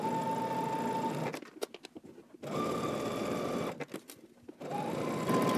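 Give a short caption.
Electric sewing machine stitching a seam through lightweight woven fabric, its motor whining steadily. It runs in four short stretches with brief stops between them.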